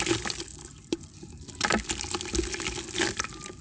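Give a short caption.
Blocks of dry grey dirt crushed by hand.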